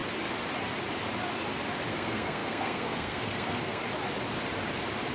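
Water pouring in a curtain from the rim of an overhead water-play fountain and splashing into a shallow pool: a steady, even rush.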